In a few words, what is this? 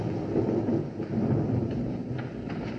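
rumble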